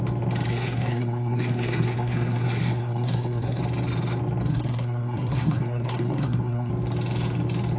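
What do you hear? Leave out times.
A small electric grinding tool runs steadily with a low hum, while a 3D-printed plastic repair peg is ground down.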